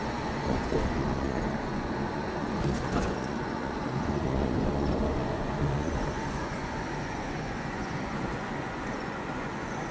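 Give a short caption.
A car's engine running with a steady low hum, swelling slightly a couple of times.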